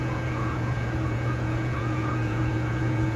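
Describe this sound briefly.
Hot-air rework station blowing at minimum air volume, a steady hum with a soft hiss of air while it heats solder paste under a small surface-mount chip.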